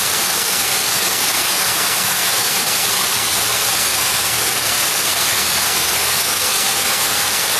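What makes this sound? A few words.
waterfall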